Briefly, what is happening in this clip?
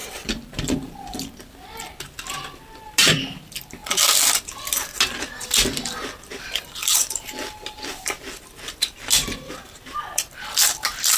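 Crisp fried papad being broken and crunched in the mouth.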